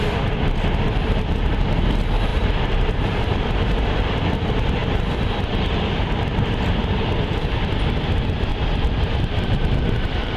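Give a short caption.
Loud, steady rumble of an underground rail station with trains running.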